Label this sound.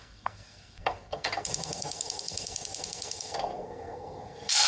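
pressure cooker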